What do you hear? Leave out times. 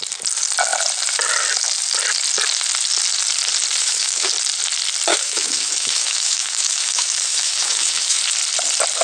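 Butter and chopped garlic sizzling in a frying pan over a small wood-burning folding stove: a steady frying hiss.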